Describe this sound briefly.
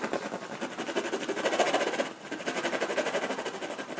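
Graphite pencil shading rapidly on a drawing sheet.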